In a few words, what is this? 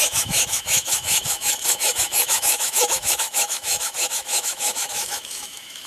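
hand saw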